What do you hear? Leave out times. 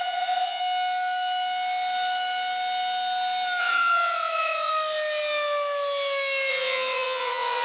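Federal Signal 2001-SRNB rotating electromechanical siren sounding its monthly test, a single wailing tone.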